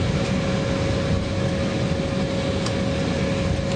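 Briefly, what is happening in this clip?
Steady cabin noise of a regional jet taxiing after landing: engines at idle and cabin air making a constant hum with a few steady tones.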